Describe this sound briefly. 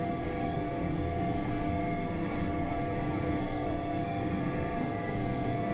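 Learjet 45 cabin noise during the climb after takeoff: the rear-mounted Honeywell TFE731 turbofan just outside the window runs steadily at climb power. It makes an even rushing noise with several steady whining tones over it.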